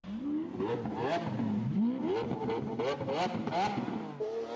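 Sports car engine revving hard in short rising bursts with sharp exhaust cracks, then settling into one long, steady rise in pitch as it accelerates.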